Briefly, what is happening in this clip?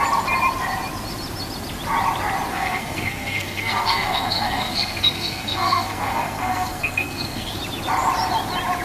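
Nightingale singing outside.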